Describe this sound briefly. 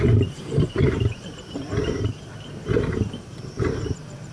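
Lions growling and snarling over a buffalo kill.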